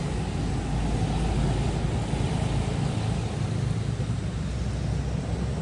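A steady low rumble of outdoor background noise, with no distinct events standing out.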